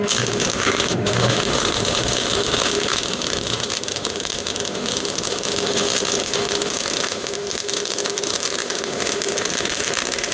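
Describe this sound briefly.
Stick-welding arc burning a 7018 rod, a dense steady crackle.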